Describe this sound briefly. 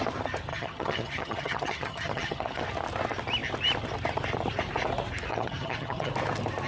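Ducklings dabbling and pecking at feed in a shallow basin of water: a dense, irregular patter of quick wet clicks and splashes from their bills, with an occasional short high peep.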